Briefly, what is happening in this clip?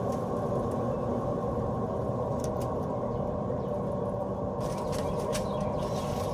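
Electric blower motor running steadily, pushing air through an all-metal dryer duct and out of the wall vent hood, with a few faint ticks over the steady hum.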